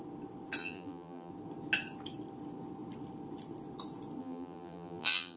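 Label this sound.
fork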